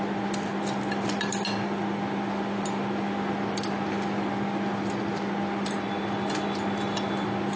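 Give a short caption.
Kitchen scissors snipping through a raw prawn's shell, with scattered sharp clicks and light metal clinks at irregular moments, over a steady background hum.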